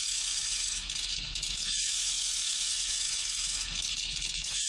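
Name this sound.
hiss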